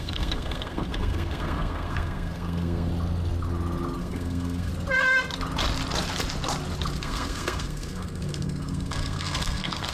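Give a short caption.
Bicycle rolling along, with tyre noise on a dirt trail and steady small rattles and clicks from the bike.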